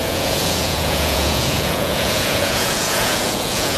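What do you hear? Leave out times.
Car-wash foam lance spraying active foam onto a car: a steady hiss that swells and eases as the spray sweeps, over a steady low hum.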